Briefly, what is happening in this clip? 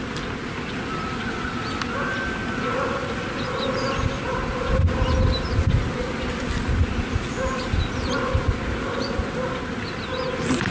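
A flying insect buzzing faintly and steadily.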